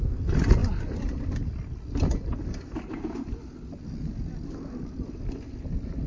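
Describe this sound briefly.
2013 Kona trail hardtail mountain bike ridden over bumpy dirt singletrack: the tyres keep up a low rumble while the frame and drivetrain rattle, with frequent sharp knocks as it hits roots and bumps.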